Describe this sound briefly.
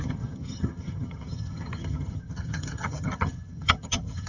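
Metal tools clinking and knocking against a truck's chassis as someone works underneath it, with chickens clucking in the background over a steady low hum.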